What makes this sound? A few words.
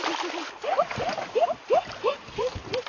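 water splash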